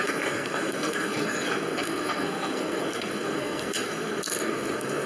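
Eating sounds: a bite into a strip of bacon about four seconds in, a sharp snap followed shortly by a brief crunch.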